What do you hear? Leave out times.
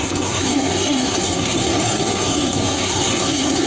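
Engine of a water pump running steadily, feeding water through hoses into a hand-drilled borewell.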